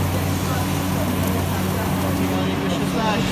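Steady low hum of sausage-production machinery running on the factory floor, with voices faintly beneath it toward the end.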